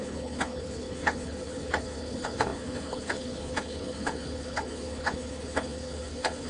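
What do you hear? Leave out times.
PC floppy disk drive reading a program disk.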